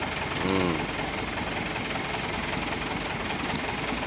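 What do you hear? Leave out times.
Mitsubishi Canter truck's diesel engine idling steadily.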